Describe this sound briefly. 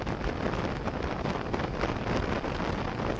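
Steady wind noise buffeting a GoPro microphone on a Harley-Davidson motorcycle at highway speed, with the bike's engine and road noise underneath.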